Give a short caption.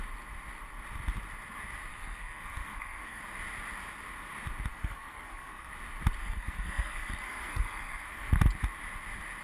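Mountain bike riding fast down a dry dirt singletrack, heard from a point-of-view camera on the rider or bike: a steady rush of wind and tyre noise.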